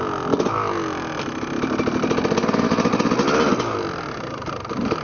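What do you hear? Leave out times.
Kawasaki KX250 dirt bike engine running under way, its pitch rising and falling as the throttle is worked through the gears.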